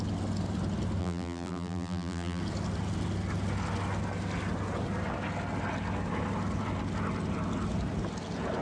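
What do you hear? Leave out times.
F-86 Sabre jet fighter's engine heard in flight during an aerobatic display: loud, continuous jet noise with a low drone that shifts slightly in pitch as the aircraft manoeuvres.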